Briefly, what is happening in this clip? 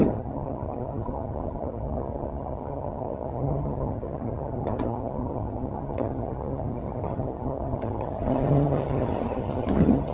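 Inside a car's cabin creeping in stop-and-go traffic: a low engine rumble that swells and fades, with a few sharp knocks.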